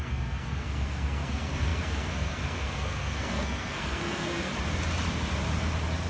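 Road traffic outside, a steady low rumble of passing vehicles that drops away near the end.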